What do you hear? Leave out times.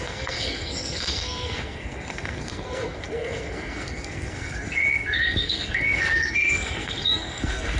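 Wild birds singing outdoors.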